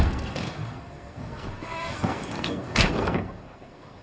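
A door shutting with a heavy thud, then a second knock about three seconds in, with light rustling and movement between.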